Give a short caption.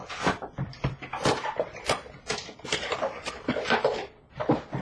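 Foil trading-card pack wrappers crinkling and being torn open, with cards handled and riffled: an irregular run of crackles and rustles.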